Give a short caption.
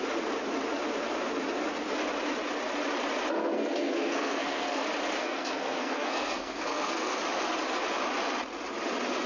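Heavy construction machinery running steadily: the diesel engine drone of a boom lift and crane at work, with a few steady tones in it.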